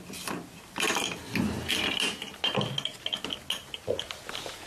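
Metal hook-and-eye latch on a wooden cage door being unhooked and the wooden door swung open: a quick, irregular run of light clicks, clinks and wooden knocks.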